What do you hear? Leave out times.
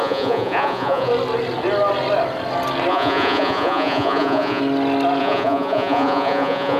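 Aerobatic biplane's piston engine and propeller droning steadily at high power through a slow, nose-high pass. The pitch holds steady for about two-thirds of the time.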